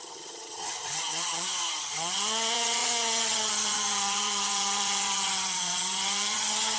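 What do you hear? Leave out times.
Two-stroke chainsaw cutting through fallen branches.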